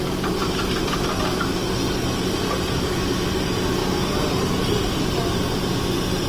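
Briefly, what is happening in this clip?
Steady roar of a gas wok burner at high flame, with a few light metal clinks.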